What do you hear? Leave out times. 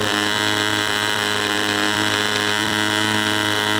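DC Spitfire model aircraft diesel engine being started by hand-flicking its propeller: about a dozen sharp flicks.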